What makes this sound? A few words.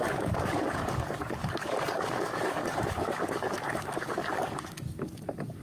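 water splashing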